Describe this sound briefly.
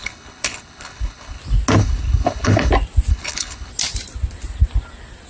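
Socket ratchet and steel bolt on the grab bar mount of a Yamaha Raptor 700: irregular sharp metallic clicks and clinks as the bolt is backed out and pulled free by hand.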